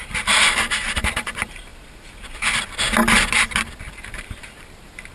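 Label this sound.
scraping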